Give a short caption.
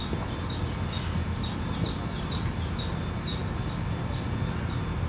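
Outdoor ambience over a low, steady rumble.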